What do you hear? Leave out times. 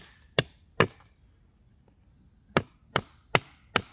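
Hatchet chopping a wooden pole on a stump.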